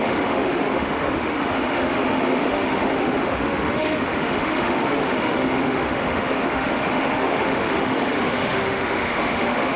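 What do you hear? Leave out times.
Pendolino ED250 (ETR 610) electric trainset pulling into the station.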